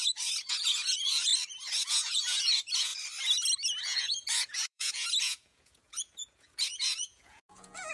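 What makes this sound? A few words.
lorikeet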